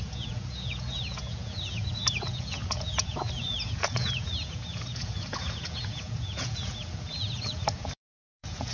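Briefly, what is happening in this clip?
Chicks peeping continuously.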